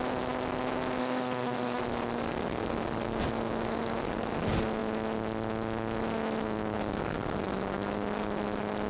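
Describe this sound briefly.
Model aircraft's motor and propeller running in flight, heard over rushing air.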